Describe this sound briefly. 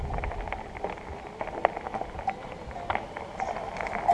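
Electric mountain bike rattling over a loose gravel track: irregular clicks and knocks from the bike and its handlebar phone mount, over a faint steady whine from the Shimano STEPS E8000 drive motor.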